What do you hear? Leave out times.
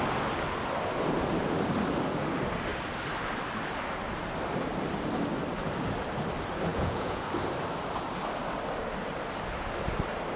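Ocean surf washing against the boulders of a rock jetty, with wind on the microphone.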